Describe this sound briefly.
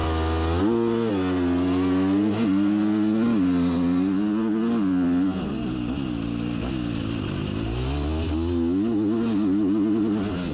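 Motocross dirt bike engine heard on board, revving hard on the straights and backing off into the corners, its pitch climbing and dropping again many times.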